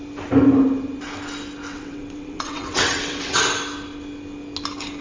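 A metal spoon scraping and clinking against a small steel pan and a plate as a tempering is spooned out and drizzled: several separate clinks and scrapes, the loudest about half a second in, with more a little after the midpoint and near the end.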